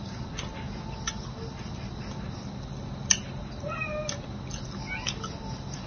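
A cat meowing faintly, one short call about three and a half seconds in and a briefer one a second or so later, among a few sharp clicks.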